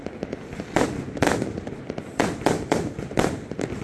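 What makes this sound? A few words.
fireworks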